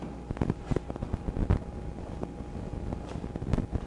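Irregular low thumps and crackles over a constant low rumble: buffeting on a camcorder's microphone.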